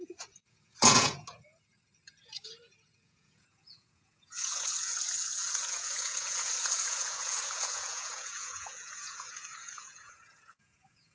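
A few light clicks and one sharp knock about a second in, then hot oil in an iron kadai sizzling loudly as raw potato slices are dropped in, starting suddenly about four and a half seconds in and dying down over the next six seconds.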